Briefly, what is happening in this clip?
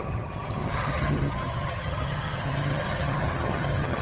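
Indian-made farm tractor's diesel engine working under load as it drives a rotary tiller through soil. The engine pitch holds steady for stretches and rises and falls several times.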